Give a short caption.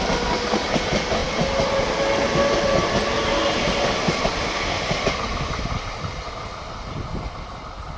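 Electric multiple-unit (EMU) suburban train of Indian Railways passing close by at speed, its wheels clattering over the rail joints.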